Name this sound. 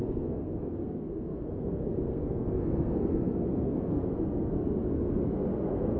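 rumbling noise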